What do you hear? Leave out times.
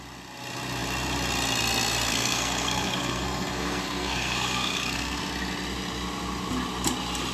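Hydraulic excavator's diesel engine running steadily as the machine works in deep mud while bogged down.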